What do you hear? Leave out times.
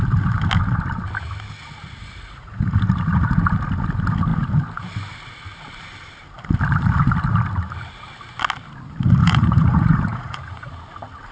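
Scuba diver breathing through a regulator underwater.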